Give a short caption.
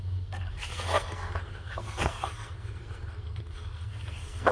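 Pages of a paperback coloring book being turned one after another: intermittent paper rustles and soft flicks over a steady low hum.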